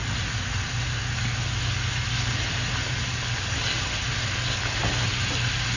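Chopped bell pepper, onion and celery sizzling in hot olive oil in a stainless steel stock pot as the pieces are dropped in. The sizzle gets louder near the end.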